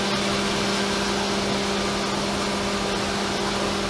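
CNC mill spindle running steadily while a chamfer tool cuts an aluminium part under a hiss of flood coolant spray, with a little bit of a chirp as it goes around the inner radius.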